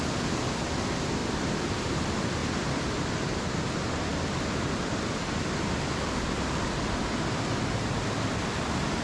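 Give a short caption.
Steady rushing of Faux Falls, a pump-fed artificial waterfall, cascading down bare sandstone, heard up close.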